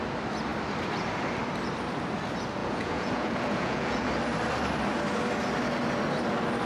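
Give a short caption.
Busy city street traffic: a steady wash of engines and tyres.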